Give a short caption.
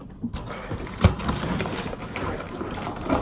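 Scattered sharp taps with soft rustling between them, from hands striking and brushing each other and against clothing during signing.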